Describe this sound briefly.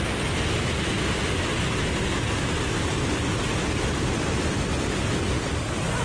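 Loud, steady rush of a waterfall and rocky creek rapids.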